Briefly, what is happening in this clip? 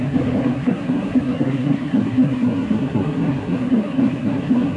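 Inside an EN57 electric multiple unit running at speed: steady rumble of the wheels on the rails with a steady low hum.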